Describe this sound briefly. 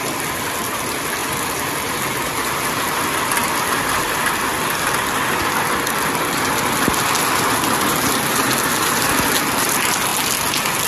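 Steady summer rain falling on a wet concrete yard: a continuous hiss of rain with the patter of drops.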